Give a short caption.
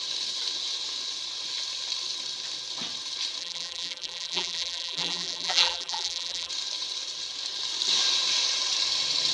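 Peas and potatoes in tomato-onion masala sizzling steadily in a metal pot, stirred with a wooden spoon that knocks against the pot a few times.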